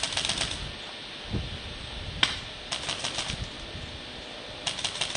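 Paintball markers firing in three rapid bursts of well under a second each, with a single shot between the first two bursts.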